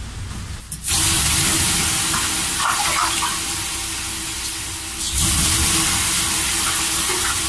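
Water splashed onto the heated stones of a temazcal sweat lodge, hissing into steam twice. A sudden loud hiss comes about half a second in and fades over a few seconds, and a second one comes a little past halfway.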